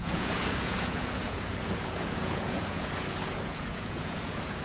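Small waves washing and lapping against a rock wall, with wind on the microphone. Under it runs a low steady engine drone, and there is a single sharp click just after the start.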